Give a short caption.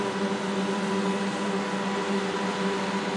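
GOMACO slipform concrete paver running as it lays a slab: a steady machine drone with a strong low hum and several fainter steady tones above it.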